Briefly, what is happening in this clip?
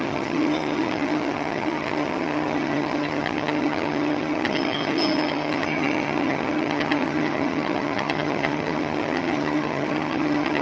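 Metal lathe running steadily while cutting a worm thread into a steel shaft. Its drive and change gears give a constant hum with a light clicking rattle.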